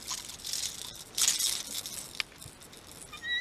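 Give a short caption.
Water splashing in two short bursts as a small hooked fish thrashes at the surface.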